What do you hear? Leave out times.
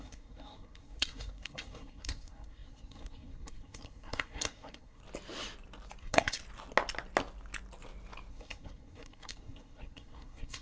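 Close-up chewing and crunching of hard-shell tacos.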